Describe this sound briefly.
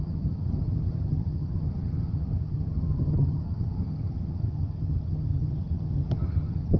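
Steady low outdoor background rumble, with a few faint clicks and knocks scattered through it.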